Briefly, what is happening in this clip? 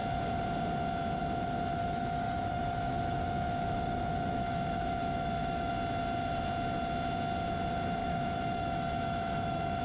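An FPV quadcopter's brushless motors and propellers whine at a steady pitch over a constant rushing noise.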